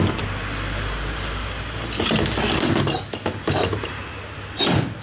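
Metal knocks and clinks from a turbocharger and hand tools being handled. There is one sharp knock just after the start, a cluster of clatters in the middle, and another loud knock near the end.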